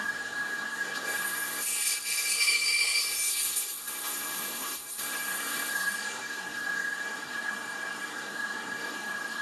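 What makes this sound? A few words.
table saw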